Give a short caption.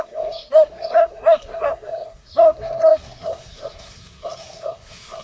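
A dog barking over and over in short, same-pitched barks.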